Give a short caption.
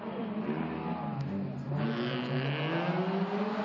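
Competition car engine driven hard around a tight course.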